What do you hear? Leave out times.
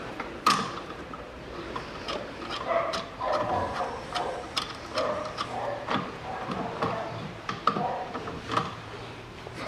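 Hand ratchet clicking and metal tools clinking in irregular bursts while bolts are run in on an engine mount bracket.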